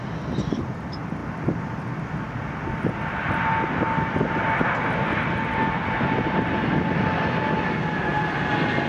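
Boeing 787 jet engines and airflow heard on the flight deck during the climb just after takeoff: a steady noise, with a faint steady tone coming in about three and a half seconds in.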